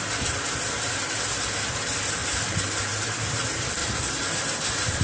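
Steady background room noise: a low rumble under a hiss, with a brief low thump about two and a half seconds in and a louder one near the end.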